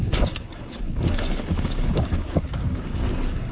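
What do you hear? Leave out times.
Mountain bike riding down a dirt singletrack: wind rushes over the head-mounted camera's microphone over the rumble of the tyres, with frequent clicks and rattles from the bike over bumps.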